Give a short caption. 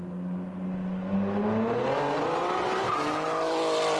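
BMW G80 M3's twin-turbo straight-six, fitted with a full titanium exhaust and catless downpipes, driving past. It holds a steady note.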